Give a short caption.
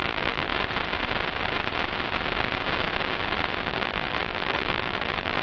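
Steady, even static hiss on the audio channel of an analog FPV video link, with no motor or propeller tone in it.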